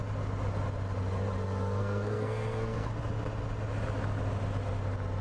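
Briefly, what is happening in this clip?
Motorcycle engine running under way, its pitch rising and falling repeatedly as the bike speeds up and eases off, over steady wind and road noise.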